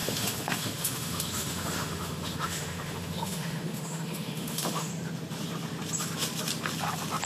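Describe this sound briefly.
A dog pushing through a pile of freshly cut leafy tree branches as it sniffs out a hidden ball: leaves rustling and twigs cracking, with a couple of sharper snaps, and the dog panting.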